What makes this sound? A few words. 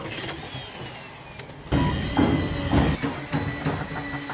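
hammer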